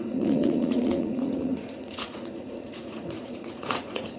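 Foil wrapper of a Topps Chrome baseball card pack crinkling in the hands, in a few sharp crinkles from about two seconds in. A faint steady hum lies under the first second or so.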